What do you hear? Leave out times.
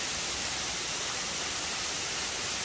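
Man-made waterfall: water pouring over a concrete ledge into a canal and splashing onto rocks, a loud, steady rushing with no change.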